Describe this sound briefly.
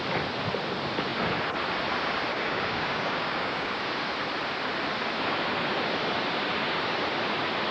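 Waterfall: a steady, loud rush of water pouring over rock.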